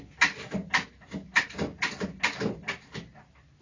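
A clamp being handled and tightened onto a machete handle: a string of irregular sharp clicks and knocks.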